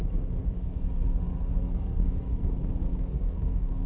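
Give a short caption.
Yamaha Tracer 9 GT's three-cylinder engine running at a steady cruise, holding one even pitch, under low rumbling wind and road noise.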